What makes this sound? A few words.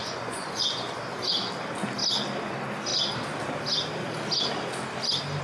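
bird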